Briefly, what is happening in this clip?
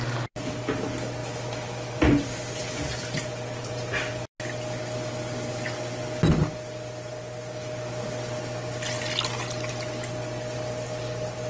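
Onions and tomatoes frying in a nonstick pan, sizzling steadily while a silicone spatula stirs them.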